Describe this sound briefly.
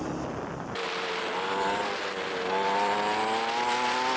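Motorcycle engine pulling up a steep road in low gear, its pitch shifting with the throttle.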